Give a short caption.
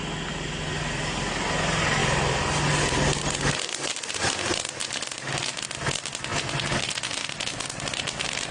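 Starwell 'Top Gun' handheld gun-shaped firework spraying sparks.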